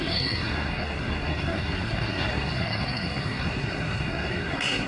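Steady low outdoor rumble of neighbourhood machinery and traffic noise, with a faint constant hum. There are a few faint high chirps, and a short sharp click about five seconds in.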